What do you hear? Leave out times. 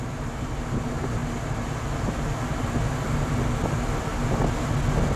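Steady low rumble and hum of a ship's engines underway, mixed with wind buffeting the microphone and the rush of the sea, with a few brief gusts.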